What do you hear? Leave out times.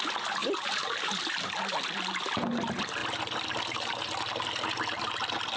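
Water pouring steadily from a bamboo pipe and splashing.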